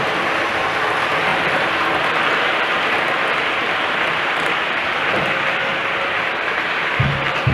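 Märklin H0 model train rolling on C-track, a steady rolling noise of metal wheels on the plastic-bedded rails as it passes close by. The sound cuts off abruptly near the end.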